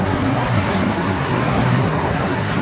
In Venice at the water side near the station in the vening - the sounds of boats and trains passing by
intternational soundscapes
ambiences and art environments